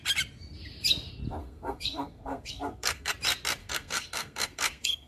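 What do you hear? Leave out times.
Male Javan myna (jalak kebo) singing: fast runs of sharp clicking and chattering notes mixed with harsh squawks and whistled phrases.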